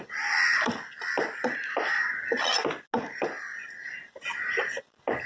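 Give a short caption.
Heavy cleaver chopping red snapper into pieces on a wooden tree-stump block.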